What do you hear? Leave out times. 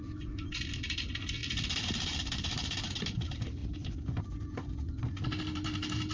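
Hands working at the toilet cistern's underside and water-supply connection: light metallic clicks and rattles of the fittings being handled.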